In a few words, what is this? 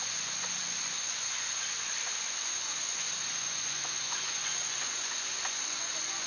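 insects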